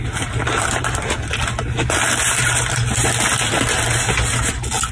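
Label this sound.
paper wrapper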